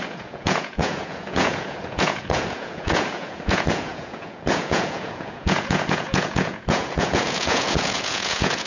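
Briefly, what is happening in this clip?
Weco Black Ice 47-shot firework cake firing.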